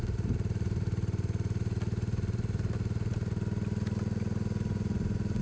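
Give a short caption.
1975 Case 224 garden tractor engine running steadily, driving a homemade hydraulic log splitter.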